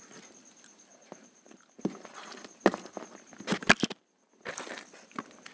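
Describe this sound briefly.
Close-miked eating: wet chewing and lip-smacking clicks, mixed with fingers squishing rice and curry against a steel plate. The sounds come in irregular clusters with short pauses between them.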